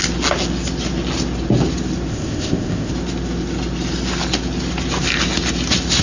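Purple disposable gloves being pulled on and handled: faint rustling with a few light snaps and clicks, one sharper click about one and a half seconds in, over a steady low hum.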